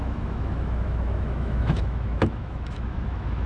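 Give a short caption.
Rear door of an Audi e-tron GT being opened.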